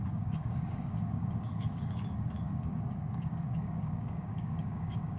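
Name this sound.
fish splash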